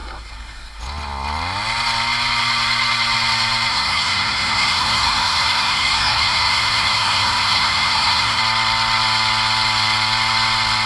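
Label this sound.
ice auger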